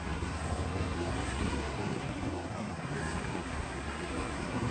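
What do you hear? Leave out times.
Steady road noise of a vehicle driving through city traffic: a low engine and tyre rumble.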